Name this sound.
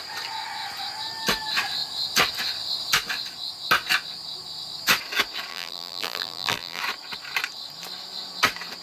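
digging pole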